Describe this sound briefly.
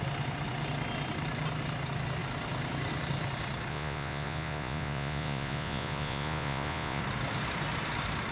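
Busy city street traffic: the steady hum of vehicle engines, buses and trucks among them, running and passing, with a few short sharp clicks.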